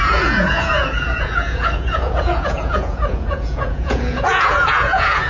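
People laughing hard in irregular bursts, growing louder in the second half, with one sharp knock about three and a half seconds in.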